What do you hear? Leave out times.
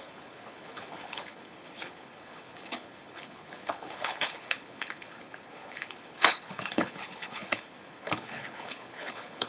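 Plastic bags, a bubble-wrap sleeve and paper crinkling and rustling as they are handled, with scattered clicks and taps. The handling comes in two busy stretches.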